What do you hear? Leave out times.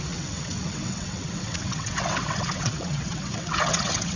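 Shallow muddy creek water trickling and sloshing as a baby macaque wades, over a steady low rumble.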